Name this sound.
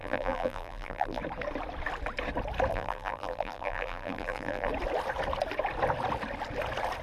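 kayak paddle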